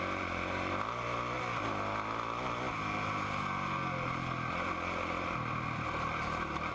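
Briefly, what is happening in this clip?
ATV engine running hard at close range, its pitch rising and falling several times as the throttle opens and closes.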